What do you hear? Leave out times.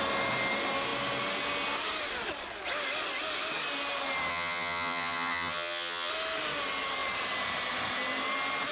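Milwaukee M18 Fuel 2727 16-inch cordless chainsaw cutting dead branches. The electric motor's whine sags in pitch as the chain bites into the wood and climbs back between cuts, with several brief let-offs of the trigger.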